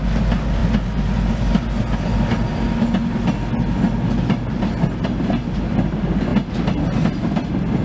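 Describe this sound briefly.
ST44 (M62-type) diesel locomotive's two-stroke V12 engine running as it shunts a string of hopper wagons past, with the wagon wheels clacking over rail joints.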